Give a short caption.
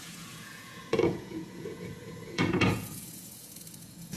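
Light stir-frying in a pan with a few utensil clicks and knocks.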